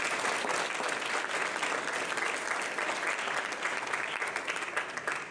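Audience applauding, a dense patter of many hands clapping that dies down near the end.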